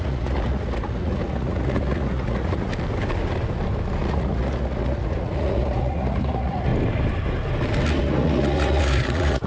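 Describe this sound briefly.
Ice boat running fast over lake ice: a steady rush of wind noise on the microphone over the rumbling hiss of the runners on the ice.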